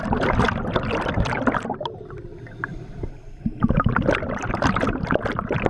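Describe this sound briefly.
Scuba diver's regulator breathing underwater.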